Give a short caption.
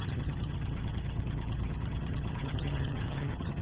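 Chevrolet Scottsdale pickup's 350 small-block V8 running loud and steady just after start-up. Its exhaust is rusted off at the Y-pipe, so the engine is effectively straight-piped. Heard from inside the cab.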